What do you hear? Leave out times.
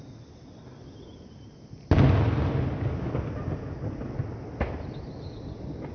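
Aerial firework shells bursting.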